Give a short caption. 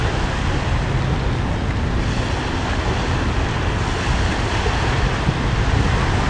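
Wind blowing across the microphone by the river: a steady low rumble with a hiss of noise above it.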